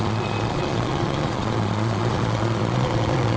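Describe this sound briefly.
Fire truck engines running as the trucks pass slowly one after another.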